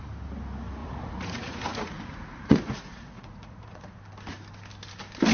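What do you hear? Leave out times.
Hard objects being handled.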